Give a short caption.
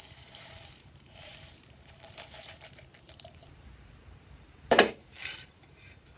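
Hands handle plastic and tin containers, with clicks and taps, and tip small add-ins into a glass baking dish: rattling, crackly pours of beads, glitter and sequins.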